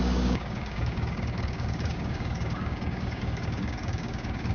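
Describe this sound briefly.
A boat running under way over churning water, with a steady engine note.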